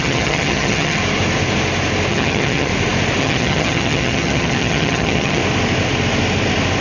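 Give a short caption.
Boat engine droning steadily under way, with a steady rush of water and air noise over it.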